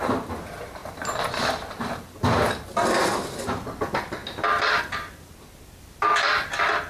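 Metal clinking and clattering of wrenches, bolts and engine parts as the fuel tank is unbolted from a Duromax 440cc small engine, in several short irregular bursts, the loudest about two seconds in and again near the end.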